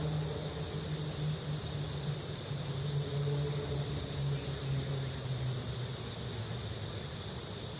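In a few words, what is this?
traffic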